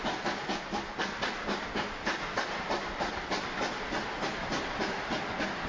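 GWR Manor class two-cylinder 4-6-0 steam locomotive working hard as it pulls away with its train, with an even rhythm of sharp exhaust beats at about four a second. The coaches' wheels rumble over the rails as they roll past.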